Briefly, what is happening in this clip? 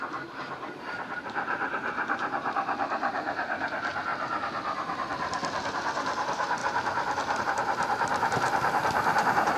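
Wheeltappers DCC sound file for a Hornby 00-gauge Stanier 8F 2-8-0 steam locomotive, played through a small 25x25x7 mm megabass speaker in the model: fast, even steam-exhaust chuffs as the model runs along.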